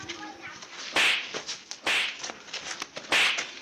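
Three loud, sharp hits about a second apart as two men grapple in a scuffle, with a brief voice at the start.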